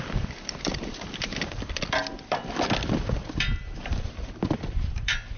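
Footsteps crunching on packed snow, with knocks and a few short metallic clinks as a blue lay-flat hose is handled and fitted to a gas-powered water pump.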